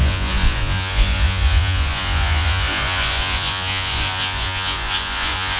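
A motor running steadily: a low hum that weakens about two and a half seconds in, under a continuous hiss that grows stronger in the second half.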